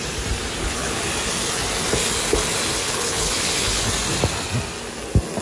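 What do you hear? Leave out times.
Curry sizzling in a hot non-stick frying pan as it is stirred with a wooden spoon.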